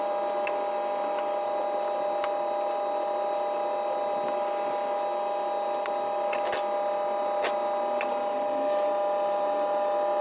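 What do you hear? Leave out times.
Steady hum of a kitchen appliance's motor or fan, with about ten light clicks and taps scattered over it as pastry rounds are brushed with egg and pressed down on a metal baking tray.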